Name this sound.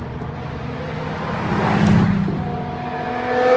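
sports car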